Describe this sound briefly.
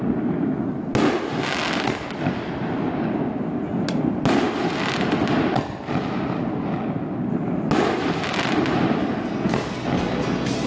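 Aerial firework shells bursting.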